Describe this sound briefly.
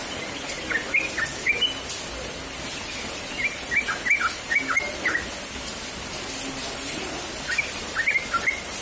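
Yellow-vented bulbul singing.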